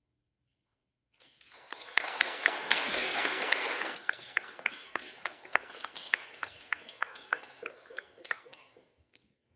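Applause from a small group of people, starting about a second in, dense at first, then thinning to scattered single claps and dying out near the end.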